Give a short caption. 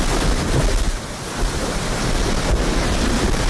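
Loud, steady rush of whitewater churning and splashing around a kayak as it drops down a steep rapid, heard right at the water's surface.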